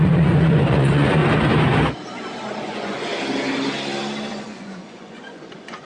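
Loud motor engine noise for about two seconds that cuts off abruptly, followed by fainter, steadier engine hum.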